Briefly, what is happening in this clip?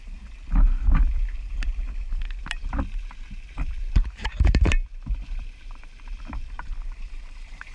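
Low wind rumble on the microphone with scattered knocks of handling.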